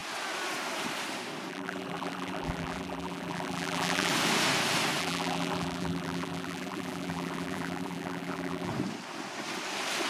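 Small waves breaking and washing up a sandy beach, a steady surf hiss that swells loudest about three and a half to five and a half seconds in and again near the end. Wind buffets the microphone underneath.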